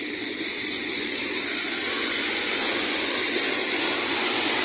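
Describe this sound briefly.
Rushing water of the Düden waterfall heard from the rock cave passage behind it: a steady, even rush that grows steadily louder as the falls come nearer.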